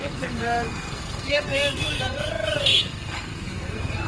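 Voices and chatter around a busy street-food cart over a steady low rumble of street traffic, with a brief sharp high sound about three seconds in.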